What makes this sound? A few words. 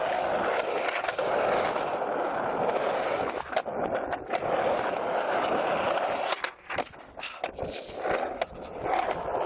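skateboard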